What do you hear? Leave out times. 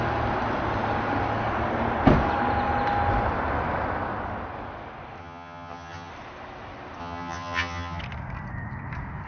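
A car driving through a parking lot.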